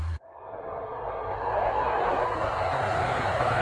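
Steady rushing road and wind noise from a vehicle travelling on a freeway, swelling over the first couple of seconds and then holding. It follows a low street-traffic hum that cuts off abruptly under half a second in.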